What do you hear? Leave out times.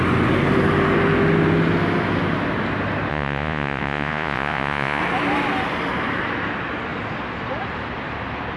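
Street traffic: car engines running and passing on a busy road.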